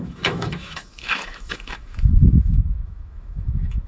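Short rustling and scraping noises as a hand works grease into a truck door's lock mechanism inside the door cavity, then a low rumbling handling noise in the second half.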